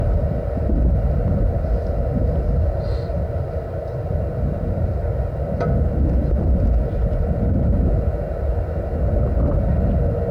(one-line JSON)
{"title": "Gdańsk, Poland - śluza most", "date": "2015-12-05 12:05:00", "description": "contact mic recordings of the bridge, cars passing by\nśluza i most nagrana mikrofonami kontaktowymi", "latitude": "54.31", "longitude": "18.92", "timezone": "Europe/Warsaw"}